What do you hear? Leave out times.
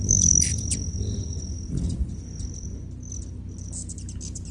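Hummingbirds at a feeder.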